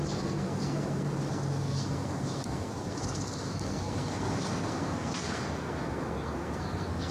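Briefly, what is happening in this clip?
Outdoor ambience: a steady low hum over a noisy background.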